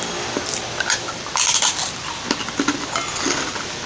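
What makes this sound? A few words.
biscuit eating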